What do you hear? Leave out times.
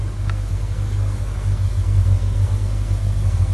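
Steady low hum.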